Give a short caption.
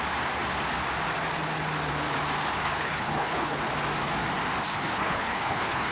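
Loud, steady rushing noise of passing vehicles.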